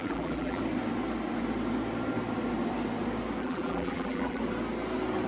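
CAT 313F hydraulic excavator's diesel engine running steadily as the machine works a soil pile, with a low hum and a steady mechanical noise.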